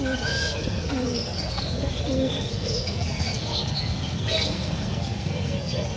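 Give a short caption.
Birds calling: many scattered high chirps together with soft, low, falling coo-like calls, over a steady low background rumble. There are a few brief louder rustling bursts.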